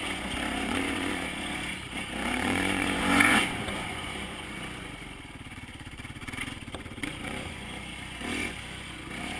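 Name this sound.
dirt bike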